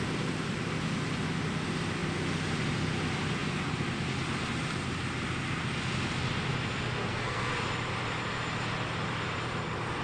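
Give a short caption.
Case IH Quadtrac 540's six-cylinder diesel engine running steadily under heavy load as the tracked tractor pulls a seven-shank subsoiler and disc harrow through the soil.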